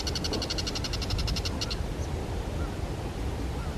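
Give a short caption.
Bull-headed shrike calling.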